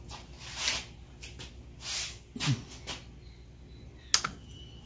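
Handling noises as a dial test indicator is brought up to the lathe: a few soft swishes and rustles, then one sharp click about four seconds in, over a low steady hum.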